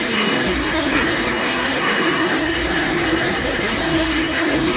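Cordless handheld vacuum cleaner running steadily with a constant motor whine, its nozzle passing over carpet as it sucks up debris.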